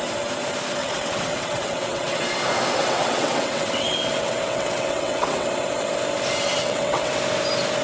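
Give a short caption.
Paper pulp egg tray moulding machine line running: a loud, steady mechanical din with a constant mid-pitched hum and a high whine, broken by a few brief louder whooshing surges.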